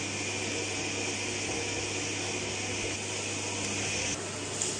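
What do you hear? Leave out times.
A bottle knocks sharply against a ceramic washbasin.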